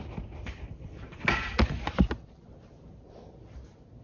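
Knocks and bumps of a phone being handled and set down: three sharp knocks about a second and a half to two and a quarter seconds in, the first the loudest.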